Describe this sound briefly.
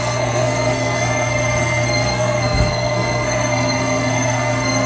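A steady machine hum holding fixed low and middle tones.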